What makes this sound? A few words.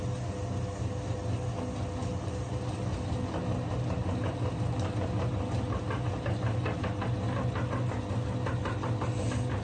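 meat grinder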